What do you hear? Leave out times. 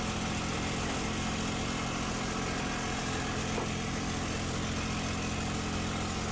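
A 1994 5,000-gallon jet fuel truck's engine and fuel pump running steadily while jet fuel is pumped out through the delivery hose and meter.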